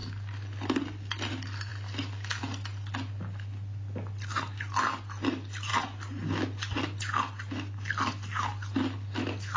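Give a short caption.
Close-miked crunching of hard ice cubes being bitten and chewed, many irregular crunches one after another, over a steady low hum.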